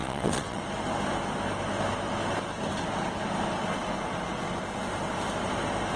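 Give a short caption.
Scania bus heard from inside the passenger saloon: its diesel engine runs steadily.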